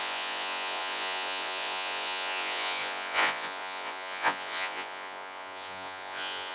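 Small handheld gas torch hissing steadily while heating heat-shrink tubing on a wire, then going out about two and a half seconds in. A sharp clack follows as it is set down in a metal toolbox, then a couple of lighter clicks.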